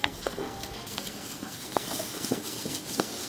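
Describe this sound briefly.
Stirring through tteokbokki on a giant iron plate, with scattered sharp clinks and knocks over a steady sizzle.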